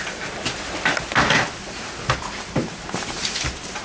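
A scattered series of short clicks and knocks, the sharpest and loudest about a second in.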